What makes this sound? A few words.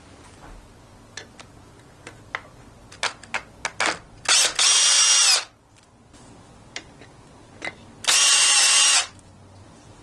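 cordless drill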